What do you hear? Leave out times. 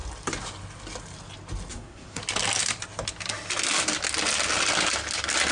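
A wooden spoon knocks and scrapes as it stirs in a stainless saucepan.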